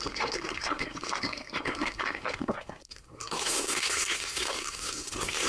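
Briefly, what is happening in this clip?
Eating sounds.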